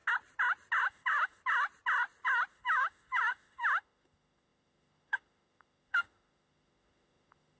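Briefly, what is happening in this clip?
Turkey yelping.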